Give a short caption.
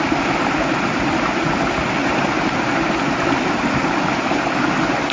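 Steady rushing of a forest stream.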